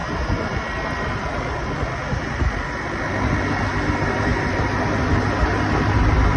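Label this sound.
motorcycle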